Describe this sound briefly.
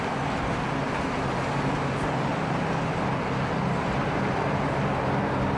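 Tugboat's diesel engine running steadily with a low, even hum, over the rush of churning water from its wake.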